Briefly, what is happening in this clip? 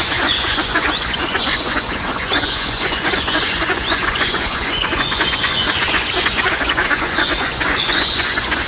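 Young mallard ducks quacking and calling, with high-pitched calls in short spells.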